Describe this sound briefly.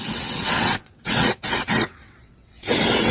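Aerosol can of cavity wax spraying in hissing bursts.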